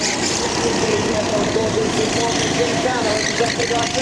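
Racing kart engines running as karts go past through a corner. The engine note wavers in pitch as the drivers work the throttle, with a voice heard under it.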